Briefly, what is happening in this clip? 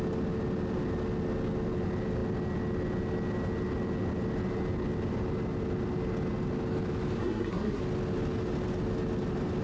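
Alexander Dennis Enviro400 Trident double-decker bus under way, heard from inside the passenger saloon: a steady engine and drivetrain drone with a constant whine over a low rumble, with no change in pitch through the whole stretch.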